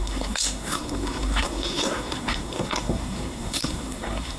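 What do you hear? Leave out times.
Close-up eating sounds: biting and chewing meat off a piece of rotisserie chicken, with scattered sharp wet mouth clicks and smacks.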